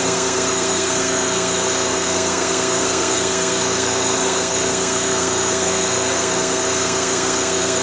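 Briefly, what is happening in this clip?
Steady electrical hum with hiss: room tone carrying mains hum and several steady buzzing tones.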